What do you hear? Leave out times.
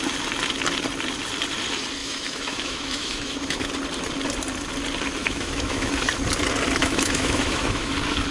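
Mountain bike riding along a trail: steady rolling and tyre noise with a steady hum beneath and frequent small clicks and rattles from the bike.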